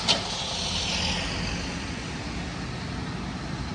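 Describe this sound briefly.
Bus engine running steadily at idle.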